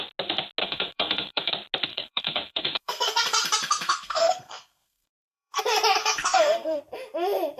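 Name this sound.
baby laughter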